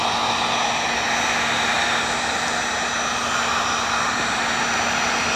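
Wagner electric heat gun blowing steadily, an even rush of air with a thin steady whine, as it is swept over freshly poured epoxy resin to pop surface bubbles.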